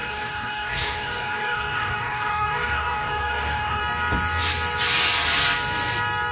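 A car horn sounding continuously on one steady, unbroken note. Short bursts of hissing noise come about a second in and again for over a second near the end, with a single sharp crack just before the second burst.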